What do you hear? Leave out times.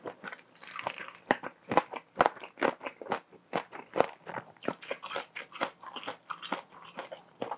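Close-miked eating of thick noodles in a cream sauce.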